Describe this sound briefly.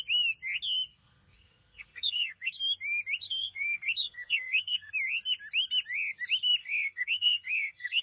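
Chinese hwamei singing.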